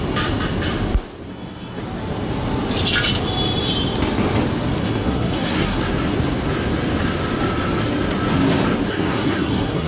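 Rice-flour chekkalu deep-frying in a kadai of hot oil, a steady sizzle, with the metal slotted ladle clicking against the pan now and then. A sharp knock comes about a second in, after which the sizzle drops and builds back up.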